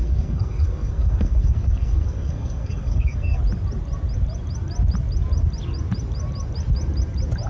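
Wildlife chirping: a rapid, even run of high chirps, about five a second, that stops near the end, with a few scattered bird calls over a low rumble.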